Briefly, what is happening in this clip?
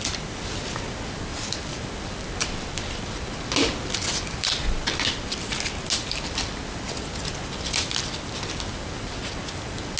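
Flower stems and leaves being snipped and handled.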